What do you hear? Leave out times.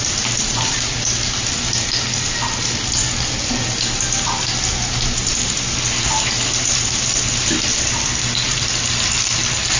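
Breaded gluten pieces deep-frying in hot oil in a wok: a steady crackling sizzle.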